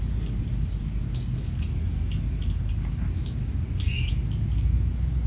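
Crickets trilling steadily, with soft clicks scattered through from a mongoose chewing a piece of fried tofu, over a low steady rumble.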